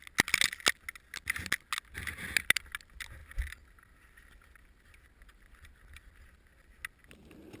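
A climber's gear and crampons knocking and scraping on snowy rock and ice: a quick run of sharp clicks over a hiss that stops about three and a half seconds in, leaving only a faint low hum.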